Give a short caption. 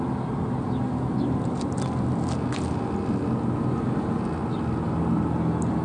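Engine running steadily, a low even drone with no change in pitch.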